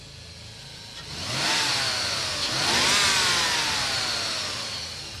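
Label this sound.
car engine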